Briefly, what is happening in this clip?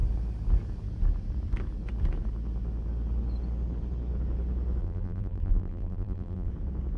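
Steady low rumble of a car driving, heard from inside the cabin.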